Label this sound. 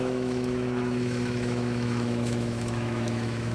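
aircraft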